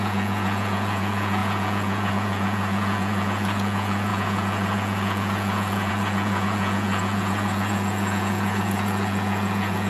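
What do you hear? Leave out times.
Metal lathe running with a steady hum while a 6.5 mm twist drill, fed from the tailstock drill chuck, bores into the turning workpiece.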